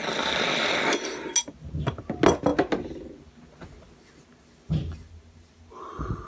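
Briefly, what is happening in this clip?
A person taking a hit of cannabis flower: a long drawn-in breath of smoke with a few clicks.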